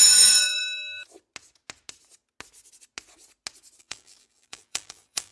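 A bell-like chime rings out and fades by about a second in, followed by chalk scratching on a blackboard in a run of short, quick strokes as a caption is written.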